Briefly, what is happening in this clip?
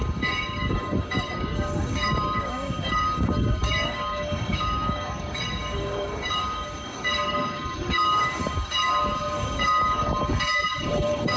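Steam locomotive No. 89, a 2-6-0 Mogul, rolling slowly past close by, its bell ringing in a steady, even rhythm over the low rumble of the moving engine.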